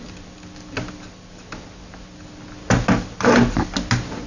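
Handling noise from a car's plastic gauge cluster being pressed back together: a few faint clicks, then a louder run of plastic clicks and rustling about three seconds in.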